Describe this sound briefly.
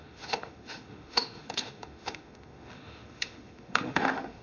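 Stiff copper wires being worked into the terminal screws of a 240 V dryer receptacle: irregular small metallic clicks and taps.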